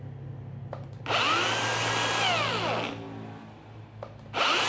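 Makita cordless variable-speed 125 mm angle grinder run with no load on its top speed setting, twice. Each run starts with a switch click and a quick spin-up to a steady high whine. The first run coasts down with a falling whine after about two seconds, and the second starts about four and a half seconds in.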